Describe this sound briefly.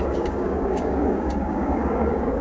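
A rumble of passing traffic that builds steadily louder over a low steady hum in the truck cab, with faint crunchy clicks of someone chewing fried pork cutlet.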